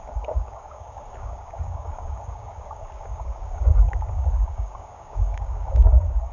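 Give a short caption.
Creek water heard underwater through a camera's waterproof housing resting on the stream bed: a muffled low rumble with scattered knocks.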